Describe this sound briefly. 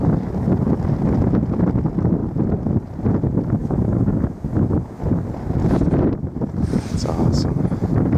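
Strong wind buffeting the camera microphone in gusts, a loud low rumble that briefly drops away a few times.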